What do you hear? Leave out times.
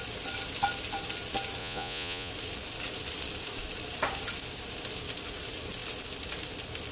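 Chopped mustard leaves, spinach and spring onion sizzling steadily in hot oil in a frying pan, with a few light ticks.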